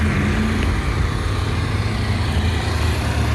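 Car engine idling in a parking lot: a low, steady rumble.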